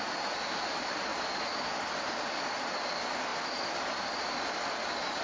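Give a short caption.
Shallow stream water flowing steadily, a continuous even rush of running water.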